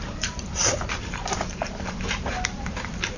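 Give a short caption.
Close-up mouth sounds of eating rice-field snails (keong sawah): repeated wet sucks, slurps and smacks as the meat is sucked out of the shells, with chewing.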